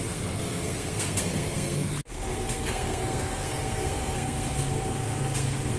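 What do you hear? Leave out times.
Bakery dough-handling machinery running steadily: the rollers and conveyor of a semi-automatic taftoon bread line.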